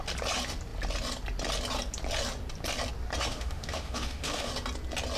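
Steel spoon stirring a thick frying masala paste in a pan, with irregular scrapes and clicks of the spoon against the pan.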